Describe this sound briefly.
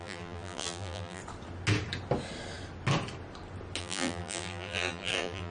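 Eating sounds of boiled crawfish being pulled apart and eaten by hand: irregular sharp cracks and clicks of the shells, with wet mouth sounds.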